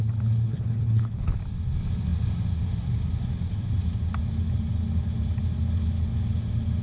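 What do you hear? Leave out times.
Car driving at road speed, heard from inside the cabin: a steady low rumble of engine and tyres on pavement.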